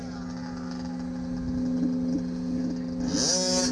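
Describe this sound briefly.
Radio-controlled car's motor heard from a camera mounted on the car, its whine rising in pitch with each burst of throttle and falling away again, over and over, with a hiss of tyres and ground noise.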